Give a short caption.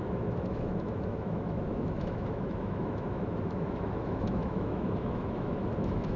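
Steady engine and tyre noise of a car driving along a winding road, heard from inside the cabin, with a few short clicks.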